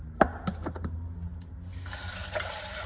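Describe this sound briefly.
Kitchen tap water running steadily into a rice cooker's metal inner pot in a stainless steel sink to rinse rice.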